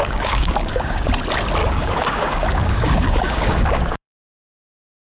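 Shallow sea water splashing and sloshing around a small hooked fish as it is reeled across the surface, with a low rumble of wind on the microphone. The sound cuts off abruptly a little over three and a half seconds in.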